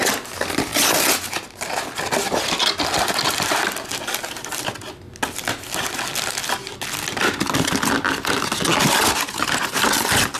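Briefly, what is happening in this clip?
Foil trading-card packs crinkling and rustling as they are handled and a pack is torn open.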